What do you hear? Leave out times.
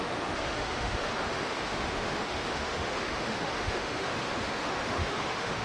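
A mountain stream running over rocks: a steady, even rush of water.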